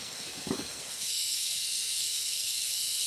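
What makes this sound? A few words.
hiss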